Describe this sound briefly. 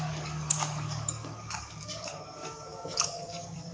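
A person slurping and chewing spicy soup noodles, heard as many short, irregular wet clicks and smacks of the mouth.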